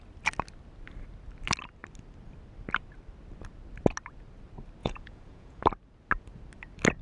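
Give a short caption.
Muffled underwater sound from a camera held below the surface.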